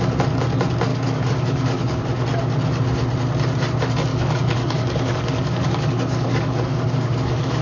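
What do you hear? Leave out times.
Shaving brush face-lathering, its bristles swishing and squishing through the soap lather as it is built up on the face, over a constant low hum.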